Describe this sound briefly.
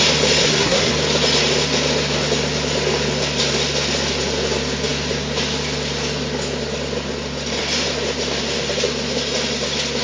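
A TYM compact diesel tractor's engine runs steadily while the Titan land plane it pulls scrapes and rattles over loose gravel and dirt.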